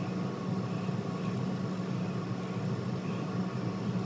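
Steady low hum with a faint hiss, unchanging throughout: background room noise with no other events.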